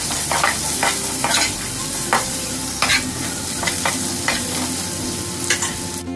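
Chopped French beans sizzling in hot oil in a nonstick kadhai, stirred with a perforated metal spoon that clicks and scrapes against the pan roughly once or twice a second. The sizzle cuts off suddenly near the end.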